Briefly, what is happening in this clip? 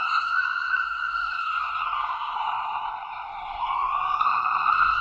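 Emergency vehicle siren wailing.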